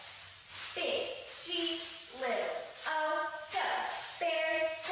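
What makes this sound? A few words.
woman's voice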